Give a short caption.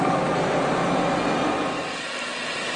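Deutz-Fahr 9340 TTV tractor's 7.8-litre six-cylinder turbocharged diesel running under load as it pushes corn silage with a front blade.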